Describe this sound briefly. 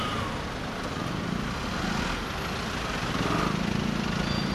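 Motorcycle engine running under way in city traffic, heard from the rider's seat, its pitch rising and falling with the throttle, with cars and trucks passing close by.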